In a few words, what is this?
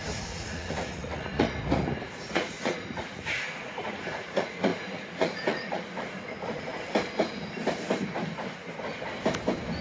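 train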